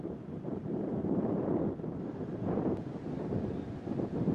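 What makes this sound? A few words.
wind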